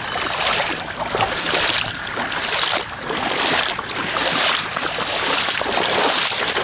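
Floodwater rushing and sloshing, swelling and fading in surges every second or so.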